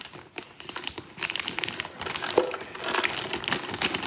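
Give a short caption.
Plastic bag of fruit crinkling as it is shaken and tipped out over a blender jar, with pieces of fruit dropping into the jar.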